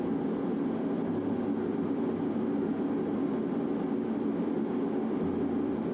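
Steady airliner cockpit noise on final approach: airflow and engine drone, with a low hum that fades in and out.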